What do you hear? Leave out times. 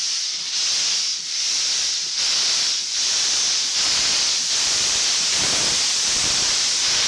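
Steam tank locomotive hissing steam steadily.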